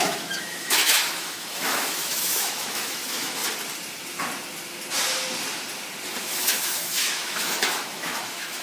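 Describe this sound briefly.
Metal workshop noise at a multi-station hydraulic punching press for steel door panels: irregular metallic knocks and clanks, over a dozen, spread over a steady hiss.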